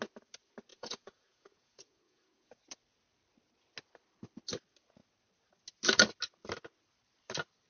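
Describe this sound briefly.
Scattered, irregular clicks and scuffs from a ferret being played with by hand on carpet.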